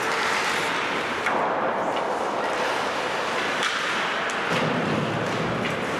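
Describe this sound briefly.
Ice hockey play on a rink: skate blades scraping the ice, sticks clacking and the puck knocking against sticks and boards in scattered sharp hits, over a steady hiss of arena noise.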